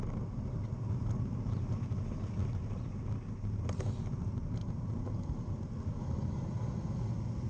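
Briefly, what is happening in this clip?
Road traffic heard from a moving bicycle, with steady wind rumble on the camera's microphone.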